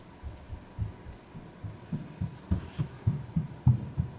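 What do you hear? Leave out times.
Handling noise from fingers pressing a small nylon check valve and its plunger back together close to the microphone.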